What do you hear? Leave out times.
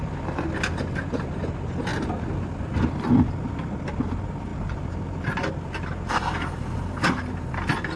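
JCB 3DX Eco backhoe loader's diesel engine running steadily while its backhoe bucket scrapes and drags through crushed stone gravel.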